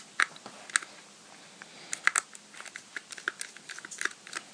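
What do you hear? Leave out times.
Small Phillips screws being undone with a small screwdriver in a TomTom XL GPS unit's metal screen frame: faint, scattered clicks and scrapes of the bit and screws, in short clusters with pauses between.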